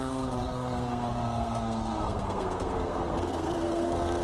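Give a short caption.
Gilera SMT supermoto's two-stroke engine running under way, with wind noise.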